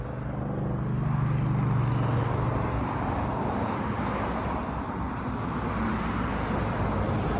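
Road traffic: a motor vehicle passes, its engine hum swelling to its loudest about one to two seconds in, over steady tyre and engine noise from the highway.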